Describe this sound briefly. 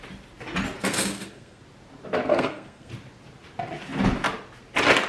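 Rustling and knocking as dry jasmine rice is handled.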